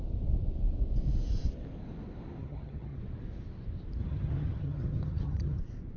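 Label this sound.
wind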